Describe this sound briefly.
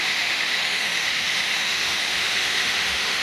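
Band sawmill blade cutting lengthwise through a teak beam, a steady high-pitched sawing hiss over the machine's running motor.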